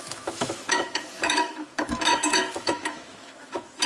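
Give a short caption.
Metal spanners clinking and scraping on the nut of a compression fitting on a copper water pipe as it is worked loose.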